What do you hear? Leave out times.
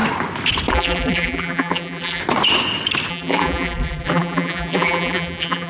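Tennis rally.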